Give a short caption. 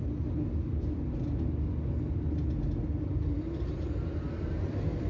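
Scania K280UB city bus's rear-mounted five-cylinder diesel engine and road noise heard from inside the passenger cabin while under way. A steady low rumble runs throughout, with an engine note that rises and falls in pitch several times.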